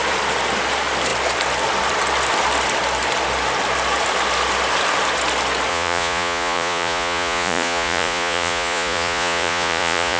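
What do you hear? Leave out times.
A river flowing past, a steady rush of moving water.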